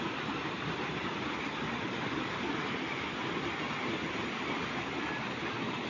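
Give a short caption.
Stream water pouring over a small concrete weir and churning through rocks below, a steady rushing noise.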